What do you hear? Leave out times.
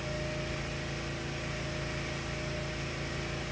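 Steady hum of a building's air-conditioning.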